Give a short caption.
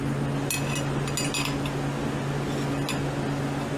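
Steel clutch plates of a Royal Enfield Bullet clinking against the clutch drum as they are fitted by hand.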